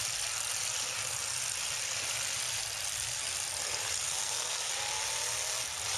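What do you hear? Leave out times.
Engines of demolition derby cars running in the arena, a steady rumble under a loud hiss.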